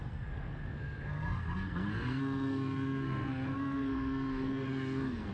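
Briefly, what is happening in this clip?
Snowmobile engine being ridden hard on and off the throttle.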